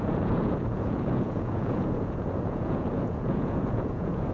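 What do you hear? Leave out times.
Car rolling slowly over a rough, unpaved dirt street, heard from inside the car: a steady low rumble of tyres and road noise.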